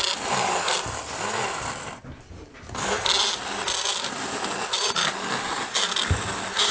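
Electric stick blender running in a bucket of eggshells, its motor whirring as the shells crunch and rattle around the blade. It stops for a moment about two and a half seconds in, then starts again with sharper clattering spurts.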